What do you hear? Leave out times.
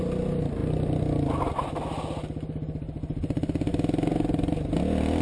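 Dirt bike engine heard from on the bike, revving up and down as it is ridden, its pitch rising and falling again and again through throttle changes.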